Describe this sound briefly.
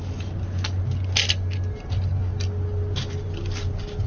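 Hard plastic printer tractor feed units handled and worked along a metal shaft.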